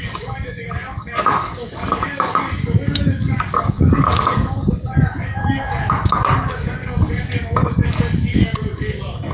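Bamboo sticks and string being handled against a wooden plank floor, giving scattered sharp knocks and taps, with people talking over them.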